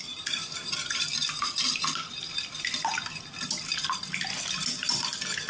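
A utensil beating eggs in a bowl, with light, irregular clinks against the bowl.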